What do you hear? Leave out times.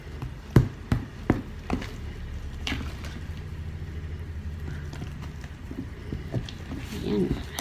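A plastic spatula stirs and folds thick batter in a plastic mixing bowl, giving soft irregular clicks and knocks of the spatula against the bowl. A low steady hum runs underneath.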